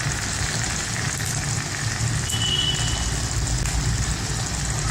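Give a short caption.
Thick brinjal and drumstick curry sizzling softly in a clay pot on the burner, its oil separated out, the sign that the thokku has reached its done stage. The faint, steady sizzle sits over a low hum, with a few light ticks.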